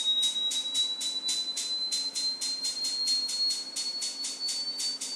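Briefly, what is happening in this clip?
A pure sine test tone sweeping slowly and steadily upward in pitch, used to probe the concrete pyramid's acoustic resonances. Underneath it run a steady low hum and a fast, even ticking.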